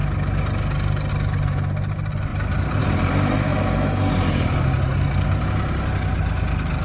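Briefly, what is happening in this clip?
Massey Ferguson 241 DI tractor's three-cylinder diesel engine running steadily under load as it pulls a trailer heaped with earth.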